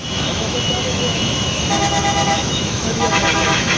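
Heavy road traffic heard from high above: a steady wash of engine and tyre noise, with vehicle horns honking in two held blasts, one about two seconds in and another a little after three seconds.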